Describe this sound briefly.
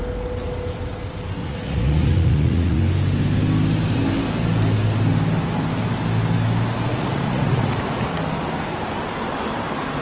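Road traffic.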